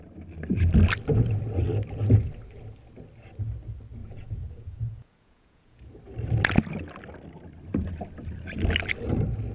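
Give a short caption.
Water splashing and sloshing around a sea kayak as the wooden Greenland paddle works the water, with a low rumble of water against the hull and several sharp splashes.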